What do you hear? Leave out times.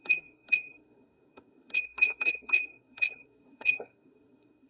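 Weishi No. 1000 timegrapher beeping as its buttons are pressed to step through its settings, such as the lift angle: about ten short high beeps, each with a click.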